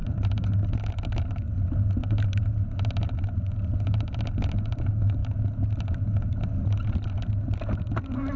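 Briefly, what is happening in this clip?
Ride noise from a bike being towed fast by a dog team over a rough dirt trail, picked up by a handlebar-mounted camera: a loud, steady low rumble of wind and tyres, with a constant clatter of small clicks and rattles from the bike.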